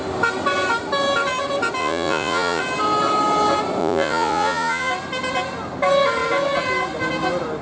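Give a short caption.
Tour bus telolet horn of the Basuri type, its electric air-horn trumpets playing a tune of quick stepped notes.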